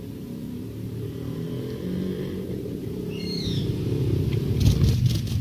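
Yellow-vented bulbul giving a short chirp of a few quick gliding notes about halfway through, over a low hum that shifts in pitch. A run of clicks and rustling comes near the end.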